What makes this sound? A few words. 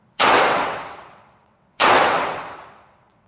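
pistol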